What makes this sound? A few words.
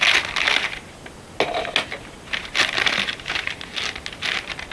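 packaging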